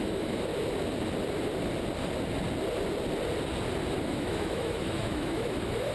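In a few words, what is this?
snowmobile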